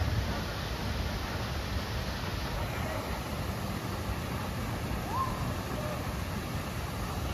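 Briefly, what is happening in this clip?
Waterfall pouring into its rock pool.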